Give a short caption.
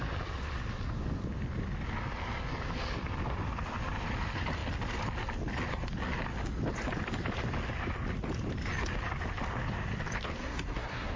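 Wind rushing over the microphone of a mountain bike riding fast down a dry dirt trail, with the tyres running over loose dirt and the bike rattling over the bumps in scattered clicks.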